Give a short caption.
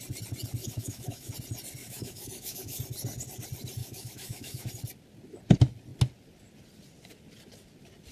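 Sharpening stone on a guided knife sharpener's arm scraping back and forth along the edge of a VG10 steel chef knife in quick, even strokes.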